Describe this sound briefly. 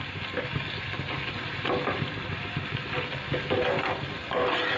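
Onion-tomato masala frying and sizzling in oil in a frying pan, stirred with a spoon that scrapes the pan in repeated bursts over a steady sizzle.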